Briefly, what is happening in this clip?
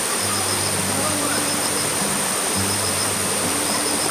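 Insects chirring in a steady high-pitched drone, typical of late summer.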